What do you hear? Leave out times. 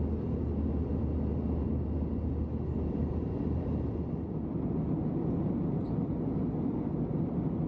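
Steady cabin noise inside an Airbus A321 in flight: the even rush of engines and airflow over a low hum.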